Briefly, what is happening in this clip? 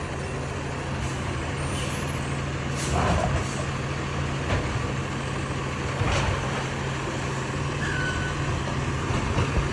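Garbage truck working down the street: a steady diesel engine drone with several sharp clunks and air-brake hisses.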